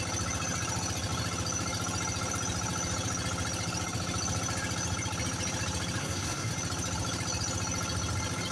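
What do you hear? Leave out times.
Inboard engine of a motorized outrigger boat (bangka) running steadily at cruising speed, with water splashing along the bamboo outrigger.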